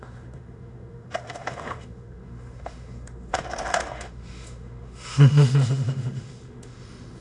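Cat working a treat puzzle board: the round plastic sushi lids clack and rattle twice as it noses and paws them along their tracks, then a louder, grating scrape lasts about a second near the end.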